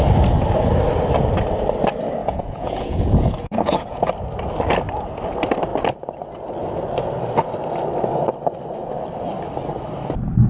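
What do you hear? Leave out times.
Skateboard wheels rolling over concrete in a steady roar, broken by sharp clacks of boards hitting the ground now and then.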